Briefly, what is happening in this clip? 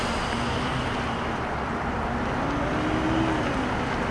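A bus's engine running steadily.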